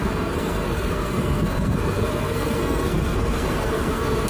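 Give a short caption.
Car driving along a road, heard from inside the cabin: a steady low rumble of road and engine noise.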